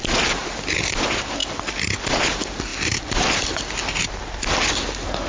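Malanika puukko knife cutting dry spruce: a string of short, irregular slicing strokes as the blade bites into the wood.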